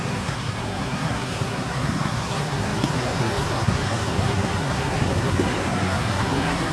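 Steady road traffic noise, a continuous rumble of passing motor vehicles.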